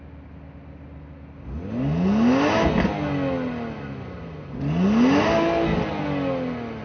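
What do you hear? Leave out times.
BMW X5 50e's 3-litre twin-scroll turbo inline-six idling.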